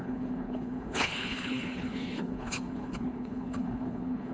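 Cold welding machine spot-welding the ends of a copper wire: a steady hum, with a sharp crack about a second in that runs into about a second of hiss, then a few light ticks.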